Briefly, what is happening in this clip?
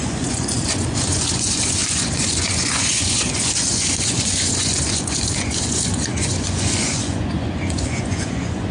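Aluminium foil being crinkled and folded by hand around a bread roll.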